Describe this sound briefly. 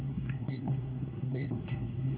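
FNIRSI DSO-TC2 handheld oscilloscope giving a short, high key beep with each press of its buttons, about six beeps at uneven intervals. A faint low hum runs underneath.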